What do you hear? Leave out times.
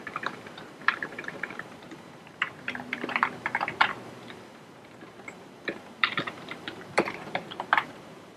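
Computer keyboard typing: bursts of fast keystrokes with pauses between them.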